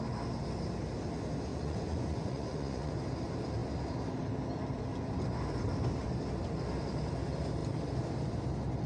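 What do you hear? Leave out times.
Road and engine noise inside a moving car: a steady rumble whose engine note drifts up and down.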